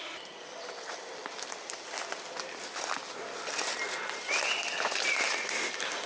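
Footsteps through forest undergrowth, with leaves and twigs rustling and crackling underfoot in an irregular pattern. A thin, high, steady whistling tone joins in for the last couple of seconds.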